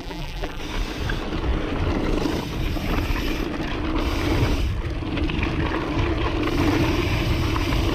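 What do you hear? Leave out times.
Intense Sniper cross-country mountain bike ridden fast down a dry, dusty dirt trail, picked up by the onboard camera: a steady rush of tyres rolling over loose dirt with frequent small knocks and rattles from the bike over bumps.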